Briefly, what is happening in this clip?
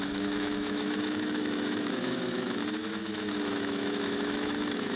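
Quadcopter's electric motors and propellers, heard from a camera on the frame.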